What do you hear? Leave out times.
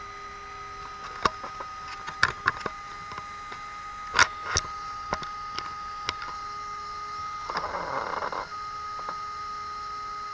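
Electric RC car with a brushless motor: a steady high whine while it sits still.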